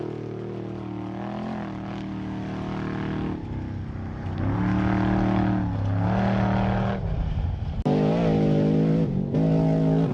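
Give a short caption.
Trophy Truck race engines at full throttle, revving up and dropping off as the trucks pass one after another on the off-road course. The pitch climbs and falls again and again, with sudden jumps from one truck to the next.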